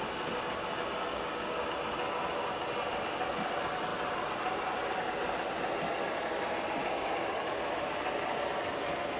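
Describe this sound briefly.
O gauge model freight train rolling past on three-rail track, led by MTH Premier Seaboard Centipede diesel locomotives: a steady rumble of wheels on rail mixed with the locomotives' onboard diesel engine sound.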